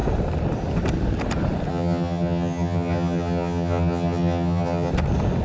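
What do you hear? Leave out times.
Steady rumbling noise of riding a bicycle along a paved path, from tyres, frame rattle and wind on the camera's microphone.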